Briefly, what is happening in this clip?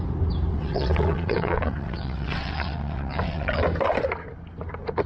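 A hard plastic bucket lid being lifted and handled.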